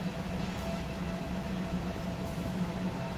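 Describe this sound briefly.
Diesel locomotives idling at the platforms, a steady low hum with a faint steady higher tone above it.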